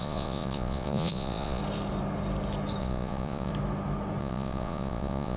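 Metal spatula scraping and clinking against a porcelain Büchner funnel while aspirin crystals and filter paper are worked out of it, with a knock about a second in and two sharp clicks near the end, over a steady background hum.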